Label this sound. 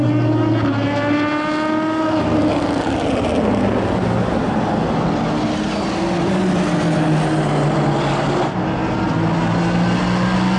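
race car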